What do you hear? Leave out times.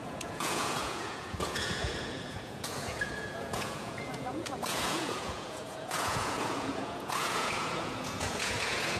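Badminton rackets striking a shuttlecock in a rally.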